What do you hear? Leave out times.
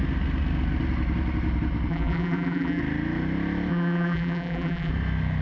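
Ducati Hypermotard SP 821's L-twin engine breathing through a Termignoni full race exhaust while ridden. The engine pitch drops and climbs again several times as the rider rolls off and gets back on the throttle.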